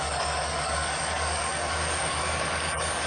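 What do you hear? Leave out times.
Two Union Pacific diesel freight locomotives rolling slowly past, their engines droning steadily, with a thin, steady high-pitched wheel squeal over the rumble.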